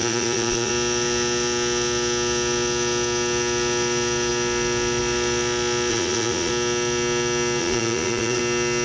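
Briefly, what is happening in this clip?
Induction bearing heater humming steadily, a loud electrical hum of several stacked steady tones, while it heats a bearing to about 250 degrees so that it will slide onto the shaft.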